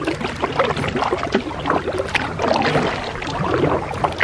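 Kayak being paddled: irregular small splashes and drips from the paddle blades, with light knocks, over a steady wash of water along the hull.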